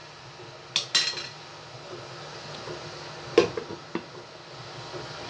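A ladle clinks a few times against a cooking pan, then a glass pot lid with a metal rim is set on the pan with a loud clank about three and a half seconds in, followed by two smaller knocks.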